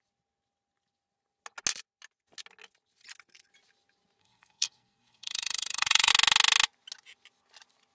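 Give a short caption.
Woodworking at a bench: scattered knocks and clicks of wood, pegs and tools being handled.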